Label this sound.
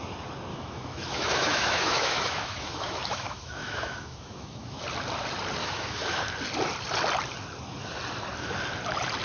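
waves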